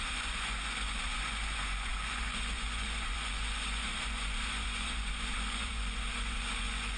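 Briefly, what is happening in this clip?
Motor and propeller of a large radio-controlled Cessna 185 floatplane running at a steady speed in flight, with air rushing over the airframe.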